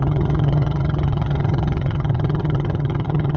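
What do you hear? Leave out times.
Boat engine of a narrow wooden longboat running steadily under way at speed, a loud low drone.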